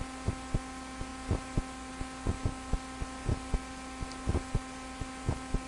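A steady electrical hum with a low haze beneath it, and irregular short low ticks or thumps about two or three a second.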